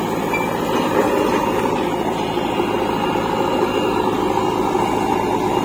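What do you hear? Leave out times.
Diesel engines of a JCB 3DX backhoe loader and a tractor running steadily together while the backhoe swings its bucket to load earth.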